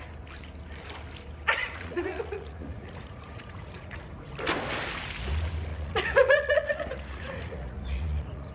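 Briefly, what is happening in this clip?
Swimming-pool water splashing and sloshing.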